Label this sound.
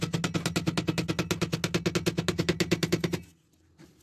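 power hammer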